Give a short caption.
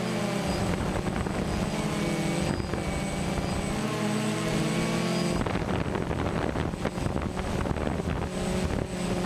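DJI Phantom quadcopter's propellers and electric motors whirring loudly, heard close up from the drone itself. Several tones waver up and down in pitch as the motors change speed.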